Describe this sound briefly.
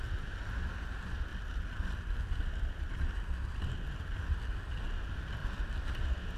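Inline skate wheels rolling over a paved path, a steady rumble and whir with wind on the microphone.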